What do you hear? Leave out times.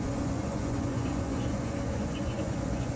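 Steady cabin noise inside an airliner climbing after take-off.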